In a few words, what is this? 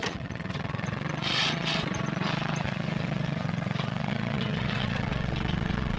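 UTV engine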